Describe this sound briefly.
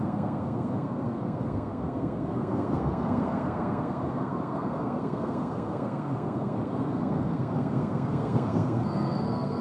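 A long container freight train running past on a railway bridge.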